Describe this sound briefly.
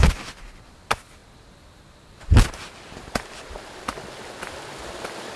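Sharp wooden knocks of dadeumi clubs, the Korean paddles for beating cloth, about ten strikes at an uneven pace.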